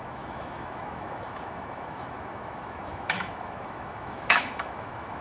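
Wooden long poles knocking together in Wing Chun pole sparring: a sharp clack about three seconds in, a louder one just over a second later, then a faint third, over a steady background hiss.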